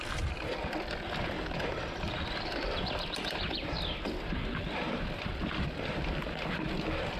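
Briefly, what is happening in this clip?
Mountain bike ridden along a trail: steady tyre and rolling noise with frequent clicks and rattles from the bike over rough ground.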